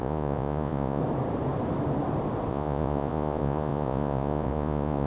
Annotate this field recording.
Recorded (with a Tascam DR-100 mkIII) inside the circle that marks the burial site of Sebastian Bach. I made very small edits mainly to erase wind. This is usually one of the busiest streets in Leipzig and it's now running on minimal levels but still... Because of the COVID-19 pandemic i was expecting it to be really quiet... Listen to it, understand your center, stay calm.